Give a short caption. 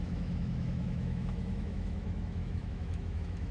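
A procession of tractors driving past on a road, their engines running steadily.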